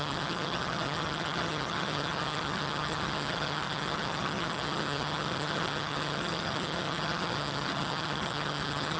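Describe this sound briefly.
A multirotor drone's electric motors and propellers humming steadily, with a constant rush of air, heard from a camera riding on the drone.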